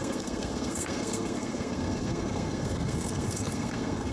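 Boat motor idling steadily, with a few faint clicks.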